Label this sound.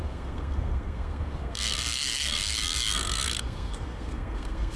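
fishing reel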